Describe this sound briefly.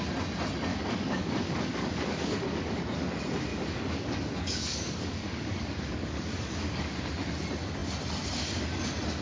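Freight train cars (tank cars, covered hoppers and boxcars) rolling past: a steady rumble of steel wheels on rail with clicking over the joints.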